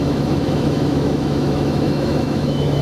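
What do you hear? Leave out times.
Steady engine and propeller drone of a Royal Duke aircraft heard from inside the cockpit.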